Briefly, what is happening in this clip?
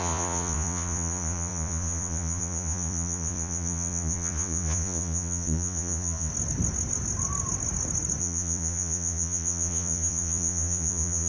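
Crickets trilling without a break in one high, steady pitch, with a low rumble underneath.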